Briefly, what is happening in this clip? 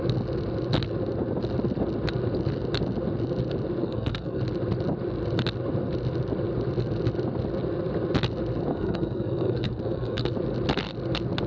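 Road bike rolling fast on a concrete road, heard from a camera mounted on the bike: a steady rumble of tyres and rushing air.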